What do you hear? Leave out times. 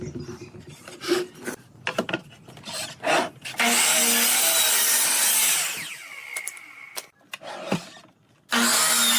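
An angle grinder with a sanding disc runs against wood with a steady whine.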